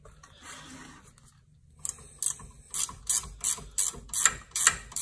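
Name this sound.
ratchet wrench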